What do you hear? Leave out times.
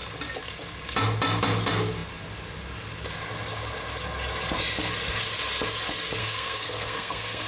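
Sliced onions frying in oil in an aluminium pressure cooker, sizzling steadily while a wooden spatula stirs and scrapes against the pot.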